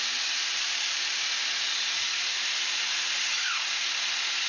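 Homemade pulse motor running steadily, a constant hiss with a faint hum underneath.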